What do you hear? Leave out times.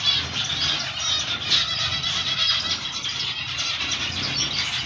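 A flock of zebra finches chirping continuously, many short, high calls overlapping.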